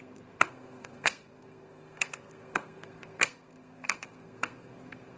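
Wico magneto on a 1961 Gravely Model LI firing across a test gap as it is turned over: a string of sharp snaps at uneven intervals. The snaps mean the cleaned and re-gapped points are now giving a strong spark.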